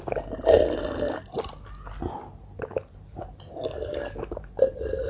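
Close-miked chewing and biting, with wet mouth sounds and short clicks while eating.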